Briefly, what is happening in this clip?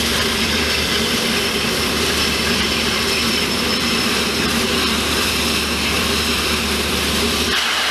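Peppercorn A1 Pacific steam locomotive 60163 Tornado hissing steam steadily.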